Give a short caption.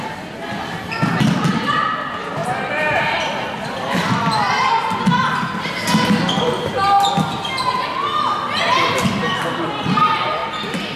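Floorball game in a sports hall: players' voices calling out back and forth, echoing in the hall, with sharp clicks of sticks striking the plastic ball at irregular moments.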